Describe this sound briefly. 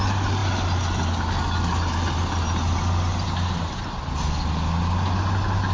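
Heavy diesel engine of an earthmoving machine running.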